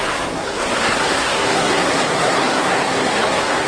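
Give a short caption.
Small waves breaking and washing up a sandy beach.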